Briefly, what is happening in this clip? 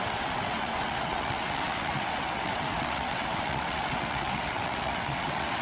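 A long string of firecrackers going off in a loud, continuous rapid crackle.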